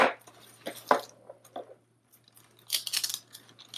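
Crafting handling noises on a desk: a sharp scrape at the start and a few light knocks as a plastic ruler is moved aside, then wax paper crinkling about three seconds in as the trimmed sticker is handled.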